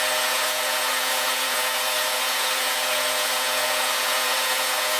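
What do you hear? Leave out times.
Steady, unchanging machine noise with several held humming tones, like a power tool or machinery running continuously.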